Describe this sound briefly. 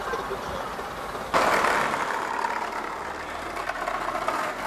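Green Routemaster double-decker bus approaching and passing close by.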